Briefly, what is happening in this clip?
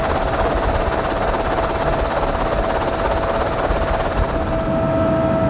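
Helicopter cabin noise in flight.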